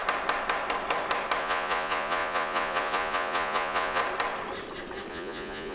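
Power hammer striking a hot steel bar on its die in a rapid, even run of blows, about five a second, stopping a little before the end.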